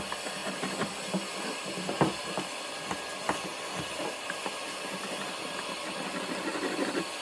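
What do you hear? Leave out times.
A steady hiss-like running noise with scattered sharp knocks and scrapes as a marking gauge is worked along pine boards.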